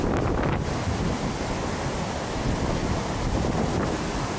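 River in spate rushing in whitewater over rocks, a loud steady rush of water. Wind buffets the microphone in gusts during the first second.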